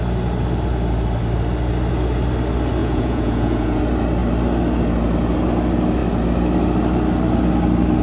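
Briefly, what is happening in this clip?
JCB backhoe loader's diesel engine running under load as the machine pushes soil with its front bucket.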